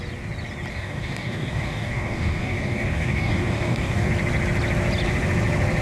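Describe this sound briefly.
Rain falling on a pond, with a steady high trilling animal chorus and scattered short bird chirps over it.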